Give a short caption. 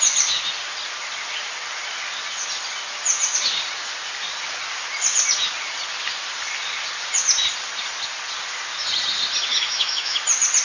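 Birds calling over a steady outdoor background hiss.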